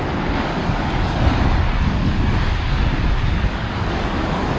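Wind buffeting the microphone, with small waves breaking and washing across a flat rock ledge at the shoreline.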